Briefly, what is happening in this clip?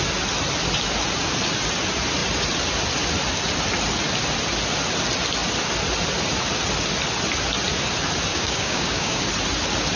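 Steady rain falling on a pond and the surrounding trees, with scattered sharp ticks of nearby drops.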